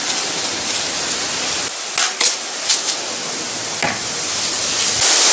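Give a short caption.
Five separate sharp knocks over a low steady background hiss.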